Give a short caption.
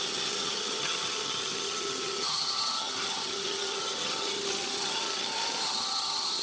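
Hydraulic power unit of a 1999 Strippit LVD 165-ton CNC press brake running with a steady whine.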